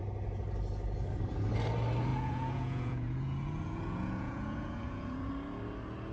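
Pickup truck engine accelerating away. The engine note climbs steadily in pitch for several seconds, with a swell of engine noise as it gets on the throttle about two seconds in.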